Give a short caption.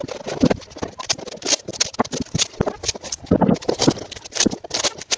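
A marble rattling and clicking as it rolls through a long run of plastic tubing, with irregular clusters of louder knocks where it bumps along the tube.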